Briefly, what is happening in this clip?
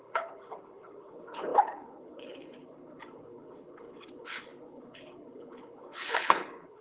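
Plastic clicks and clunks of an electric pressure cooker's lid being twisted open and lifted off.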